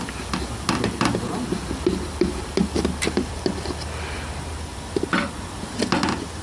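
Knife blade pushed down into rice in a large aluminium pot, knocking against the pot in sharp irregular taps, about a dozen in all, over a steady low hum.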